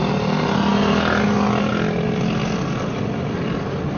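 Car engine and tyre noise heard from inside the cabin while driving: a steady drone that swells slightly about a second in.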